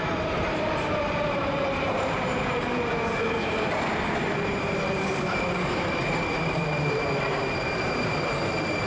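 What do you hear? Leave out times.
Moscow Metro 81-740/741 articulated train pulling into the station: a loud rumble under several whines that fall slowly in pitch as it slows, with a steady high wheel squeal.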